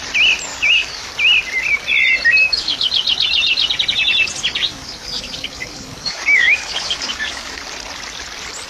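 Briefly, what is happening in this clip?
Small birds chirping and twittering in short high calls over a faint steady hiss.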